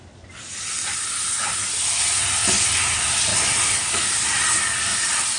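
Garden hose spray nozzle squeezed on about half a second in, then a steady hiss of water spraying into a shallow dish as it is rinsed out.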